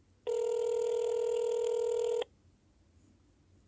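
Telephone ringback tone of an outgoing call heard on speakerphone: one steady two-second ring about half a second in, then quiet. The number is ringing and has not yet been answered.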